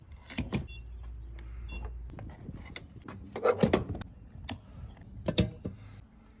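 Fuel pump nozzle handled and hung back in its holster at the pump, with a series of clunks and clicks and two short beeps about a second apart, then the car's fuel door pushed shut with a click near the end.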